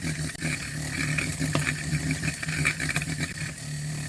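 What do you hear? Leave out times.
Electric hand blender with a whisk attachment running in a plastic bowl, whisking egg yolks as oil is trickled in to emulsify into mayonnaise.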